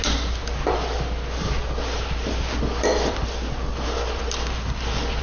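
Metal hand tools clicking and clinking on a workbench as a hex key works the action wrench to free a rifle action, with a few sharp clicks about a second and a half apart.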